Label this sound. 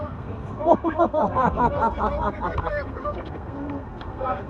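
laughter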